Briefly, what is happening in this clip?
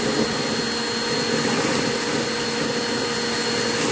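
Upright bagless vacuum cleaner running steadily with a constant motor whine while sucking up a pile of paper and foil confetti from a rug, with scattered faint clicks and rattles of debris going up into the clear dust cup.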